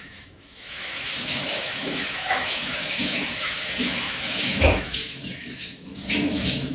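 Water running from a kitchen tap into a stainless steel sink as a cleaning cloth is rinsed under it, with a dull knock about four and a half seconds in; near the end the flow breaks up into a few uneven splashes.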